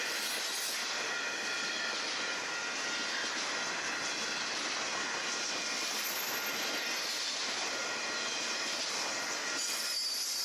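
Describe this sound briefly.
Union Pacific double-stack intermodal container train rolling steadily past: continuous rumble of steel wheels on rail with repeated clacks over the rail joints and a thin squeal from the wheels at times.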